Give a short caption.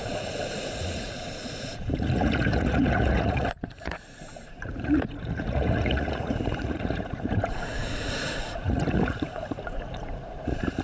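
Scuba diver breathing through a regulator underwater.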